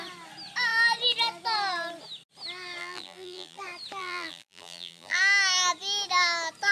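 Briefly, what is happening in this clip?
Toddlers' high-pitched voices babbling and calling out in short bursts.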